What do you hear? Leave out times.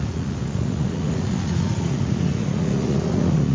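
Congested road traffic: bus and truck engines running and pulling past.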